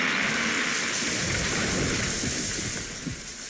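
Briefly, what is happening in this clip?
A large fir tree coming down.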